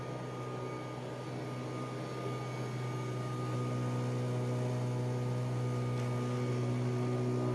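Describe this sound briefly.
1979 Kirby Tradition upright vacuum cleaner running on carpet, a steady motor hum with a few steady higher tones.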